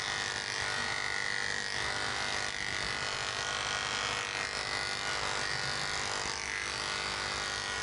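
Electric dog grooming clippers with a 13 mm comb attachment running with a steady buzz, clipping the top and sides of a soft-coated wheaten terrier's tail.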